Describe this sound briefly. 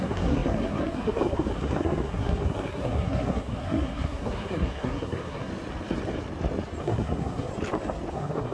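Excavator's diesel engine running under load while digging and loading dirt, its level swelling and easing as it works.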